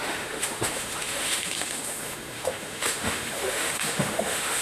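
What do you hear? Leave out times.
River water splashing and sloshing, with irregular sharp splats and knocks.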